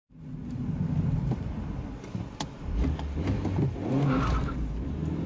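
Car engine and road noise heard inside the cabin: a steady low drone with a few sharp ticks. Near the end the engine starts to rise in pitch as it revs up.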